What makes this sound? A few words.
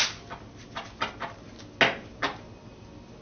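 playing cards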